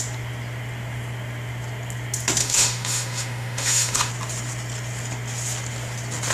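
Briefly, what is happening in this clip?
Scattered handling sounds of food and packaging on a foil-lined tray: a few short taps, clicks and crinkles over a steady low hum.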